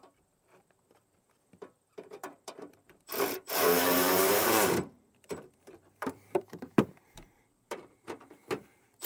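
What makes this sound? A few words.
power drill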